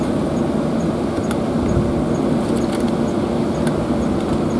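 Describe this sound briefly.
Steady low background rumble with a faint hum, and a few faint clicks as a cat eats dry food from a dish.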